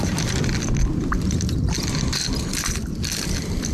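Light crackling and scattered small clicks of close-up handling noise, with a few sharper clicks in the second half.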